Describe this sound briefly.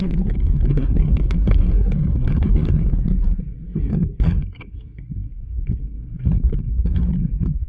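Bicycle ride heard through a handlebar-mounted camera: a loud, steady low rumble of vibration and wind on the microphone, with many sharp knocks and rattles from the camera mount jolting over bumps.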